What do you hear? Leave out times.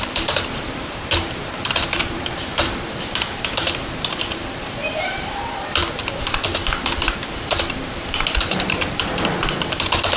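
Typing on a computer keyboard: runs of quick keystrokes broken by short pauses, over a steady faint background hiss.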